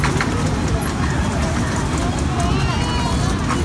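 A small amusement-park ride-on train rolling along its track, with a few irregular clacks from its wheels over a steady low rumble. Voices can be heard faintly in the background.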